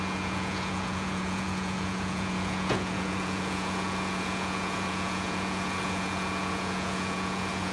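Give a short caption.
Circular sawmill running with a steady engine hum while its large blade saws a big log, thought to be yew.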